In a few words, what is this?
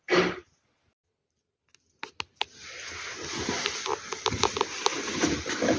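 tent fabric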